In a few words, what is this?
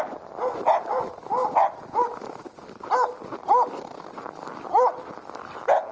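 dog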